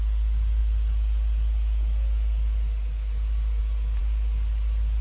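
Steady low rumble with a faint, evenly repeating pulse underneath.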